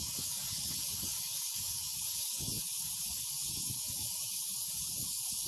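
Air hissing steadily out of a car tire's valve stem, held open by a chrome valve tool while the tire is aired down.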